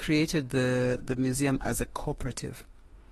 Lusaka National Museum, Lusaka, Zambia - Womens contribution to Zambian history and culture...
we are in the Lusaka National Museum... on invitation of Mulenga Kapwepwe, i had just been able to join a discussion of a resourceful group of women, among them artists, bloggers, writers, an architect, a lawyer…; they belong to a Cooperative of ten women who are the makers and movers of what is and will be the Museum of Women’s History in Zambia. After the meeting, I managed to keep Mulenga and Samba Yonga, the co-founders of the Women’s History Museum for just about long enough to tell us how this idea and organisation was born, what’s their mission and plans and how they will go about realizing their ambitious plans of inserting women’s achievements into to the gaping mainstream of history… (amazing work has been done since; please see their website for more)